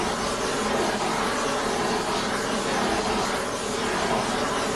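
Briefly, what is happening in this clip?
Oxy-fuel gas torch burning with a steady hiss as its flame heats an aluminum Shovelhead cylinder head, its oxygen bottle running low.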